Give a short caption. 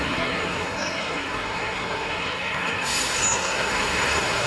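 Tram running on curved street track, its steel wheels giving a steady high squeal, with a run of rapid clacks over rail joints and switches as a 1928 Peter Witt-type tram passes close by.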